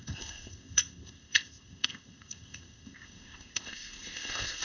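People eating fried chicken: crunchy chewing, broken by a few sharp clicks of utensils on plates.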